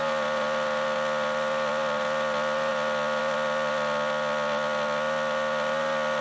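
Two-cylinder gas engine of a 1/8-scale RC car running at a steady high speed on a roller dyno, its pitch dipping slightly just before it cuts off suddenly at the very end.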